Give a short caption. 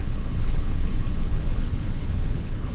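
Steady low rumble of background noise.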